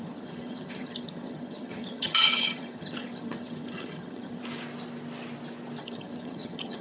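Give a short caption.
Metal spoon clinking and scraping in a cereal bowl while eating, with small clicks throughout and three louder clinks.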